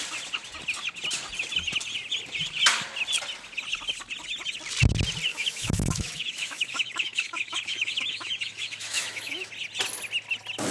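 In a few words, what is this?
poultry; hose water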